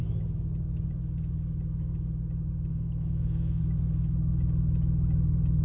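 Car engine idling with a steady low rumble, heard from inside the cabin, growing slightly louder in the second half.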